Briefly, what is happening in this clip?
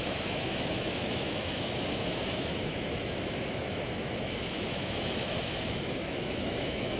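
Steady rushing noise of a flowing creek.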